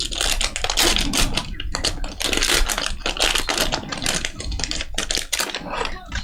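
A football trading-card pack's wrapper crinkling and tearing open by hand, then the cards inside rustling and flicking as they are slid out and thumbed through: a rapid run of small clicks and crinkles that thins out near the end.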